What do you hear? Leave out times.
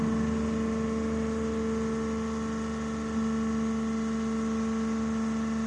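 Cast iron crusher running with a steady pitched mechanical hum.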